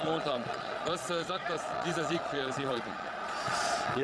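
A man speaking, over steady background noise.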